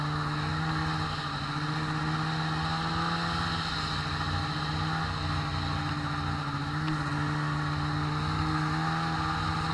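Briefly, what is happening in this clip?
Snowmobile engine running steadily under way on a trail.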